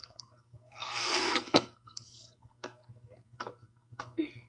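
Handling sounds from a plastic upright vacuum cleaner being tipped over: a short rustle about a second in, then scattered soft clicks and taps. The vacuum's motor is not running.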